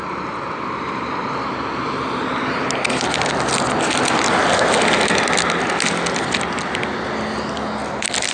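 Road traffic noise: a vehicle passing swells and fades around the middle. Scattered sharp crackles and clicks come through the middle, and a short burst of crackling comes near the end.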